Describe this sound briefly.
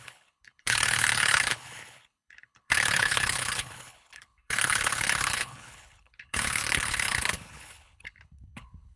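Impact wrench hammering off the nuts of a military beadlock wheel ring.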